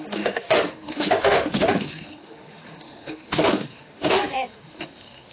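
Two Beyblade Metal Fusion spinning tops whirring in a plastic stadium, clacking sharply against each other and the stadium wall again and again, the knocks coming in irregular clusters.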